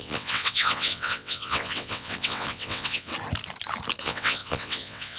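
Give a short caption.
Close-miked chewing of raw tuna sashimi: a constant run of soft wet mouth clicks and smacks.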